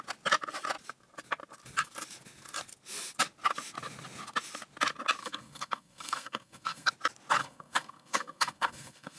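Screwdriver scraping and prying stuck foam padding off the bottom of a plastic battery tray, with irregular short scratches and crackles of the foam tearing loose.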